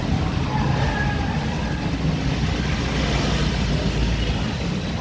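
Steady low rumble of road traffic, swelling slightly around the middle as a vehicle passes.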